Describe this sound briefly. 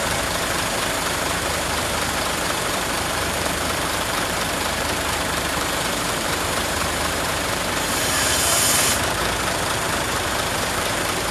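Scania truck's diesel engine running steadily to power the Hiab 220-5 B loader crane's hydraulics as the boom folds.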